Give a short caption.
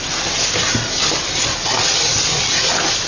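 Wooden spoon stirring dissolved soap and sea salt in a stainless steel pot during salting out: uneven swishing strokes through the liquid, with scattered light knocks of the spoon against the pot.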